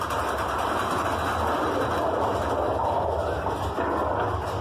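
Mine-train roller coaster running along its track, heard from a seat on the train: a steady, loud rumble and rattle of the cars and wheels.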